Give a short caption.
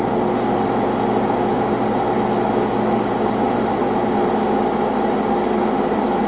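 Boiler room machinery running steadily: a Lynx boiler and its system giving an even mechanical hum with a few constant tones over it.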